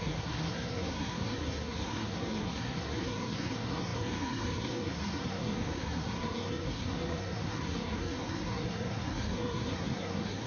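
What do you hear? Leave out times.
Plastic recycling granulating (pelletizing) line running: a loud, steady machine drone with a constant mid-pitched whine.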